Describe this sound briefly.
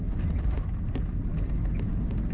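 Cabin sound of a Boeing 737-800 landing: steady engine and airflow rumble on short final.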